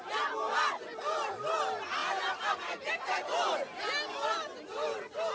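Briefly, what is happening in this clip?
A loud crowd of protesters shouting slogans together, many voices overlapping without a break.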